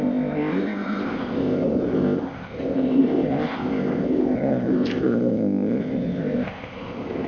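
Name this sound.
dirt bike engine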